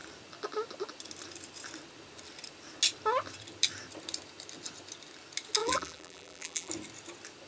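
Small screwdriver and screws working on a metal laptop drive caddy: scattered light metallic clicks and clinks, a few of them sharper, with several short squeaks that rise in pitch.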